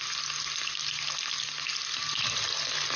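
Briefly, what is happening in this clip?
Sliced onions and green bell pepper sizzling in hot oil with pieces of beef in a pot, stirred now and then with a spoon.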